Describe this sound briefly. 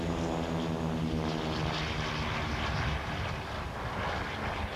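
Lockheed P-38 Lightning's twin Allison V-12 engines at takeoff power as the aircraft rolls, lifts off and climbs away.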